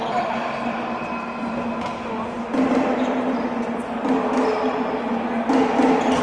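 Steady din of crowd voices in an indoor sports hall, with a few sharp knocks of a volleyball being struck in play.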